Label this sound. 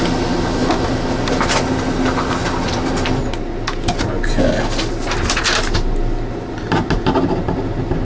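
computer keyboard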